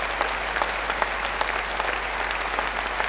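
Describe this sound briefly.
Audience applause.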